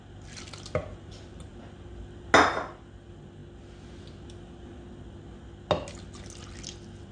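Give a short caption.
Wooden pestle and spoon working wet salad ingredients in a wooden mortar.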